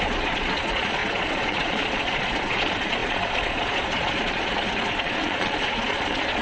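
Canned-mackerel and sotanghon broth simmering in a frying pan, a steady bubbling hiss with fine crackles.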